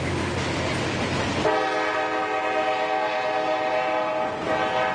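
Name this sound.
train horn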